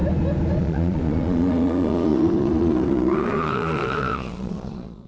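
Tuned Volvo 142 drag car of about 1300 hp accelerating hard, its engine note rising, with a high screech joining in for about a second past the middle. The sound then fades and stops shortly before the end.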